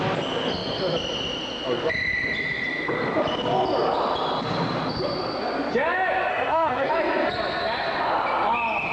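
Basketball game in a gym: sneakers squeaking on the court floor in many short high squeaks, with the ball bouncing and players' voices echoing in the hall.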